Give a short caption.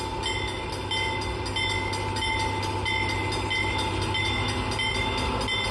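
Diesel locomotive approaching.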